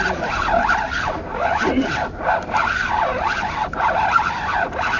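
Spinning reel being cranked while fighting a fish on a jig: a continuous wavering whine that keeps rising and falling in pitch.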